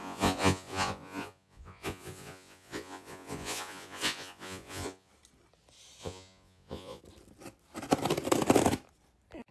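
Parcel packaging being opened by hand: a run of irregular sharp snips and rips, with a short pause in the middle and the loudest stretch near the end.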